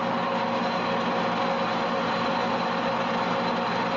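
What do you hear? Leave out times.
Monarch engine lathe taking a heavy turning cut on a hay-rake spindle: the spindle drive runs steadily under the steady sound of the tool cutting while the chips come off in long stringy ribbons rather than breaking.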